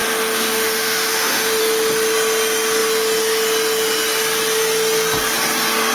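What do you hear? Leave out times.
ProTeam commercial backpack vacuum running steadily as its floor tool is pushed over carpet, with a constant motor tone over a rushing hiss of suction. A few dull knocks along the way.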